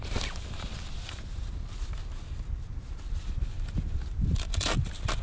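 Nylon Wychwood car seat protector rustling and crinkling in bursts as it is handled and stuffed into its pouch, over a steady low rumble.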